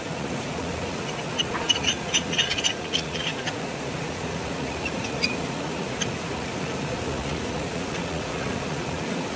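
Light metallic clinks and taps of steel separator parts and a steel bar being handled, bunched together a couple of seconds in, with a few single ones later and a sharper click near the end, over a steady workshop hum.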